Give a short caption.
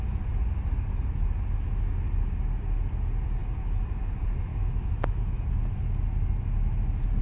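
Wind buffeting the microphone on an open seawall: a steady, fluttering low rumble.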